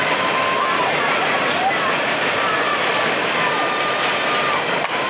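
Steady outdoor background noise with faint distant voices, then a single sharp crack near the end as a bat strikes the softball.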